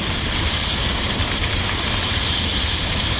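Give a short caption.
Loud, steady rushing wind of skydiving freefall buffeting a helmet-mounted camera's microphone, with no let-up.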